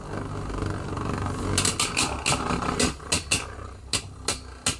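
Two Beyblade Burst tops, Helios Volcano and Dynamite Belial, spinning in a plastic stadium. There is a low steady whir at first, then from about two seconds in a run of sharp, irregular clicks as the tops clash against each other.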